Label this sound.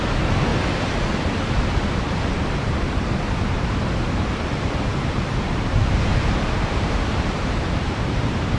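stream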